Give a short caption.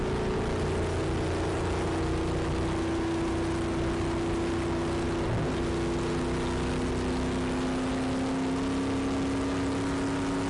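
Stock car's V8 engine at full throttle, heard from inside the cockpit at about 150 mph.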